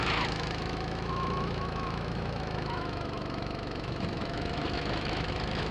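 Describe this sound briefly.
Birel N35 rental kart's engine running on track, with a rattling, vibrating edge.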